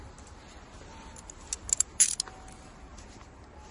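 Street background with a steady low rumble, and a quick cluster of sharp jingling clicks about two seconds in.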